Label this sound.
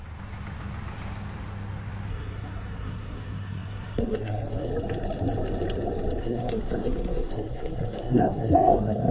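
cow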